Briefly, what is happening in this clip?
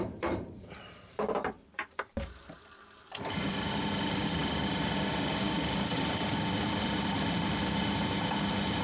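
A few sharp metal taps of a centre punch marking the hole.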